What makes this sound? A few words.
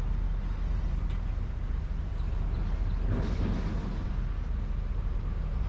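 vehicle engine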